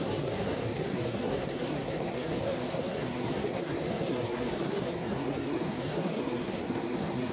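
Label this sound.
stream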